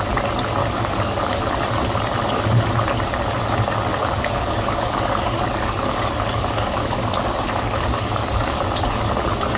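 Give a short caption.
Sweet potato slices deep-frying in hot oil in a wok.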